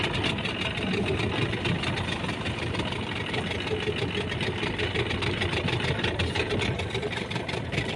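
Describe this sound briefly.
Small fishing boat's engine idling steadily.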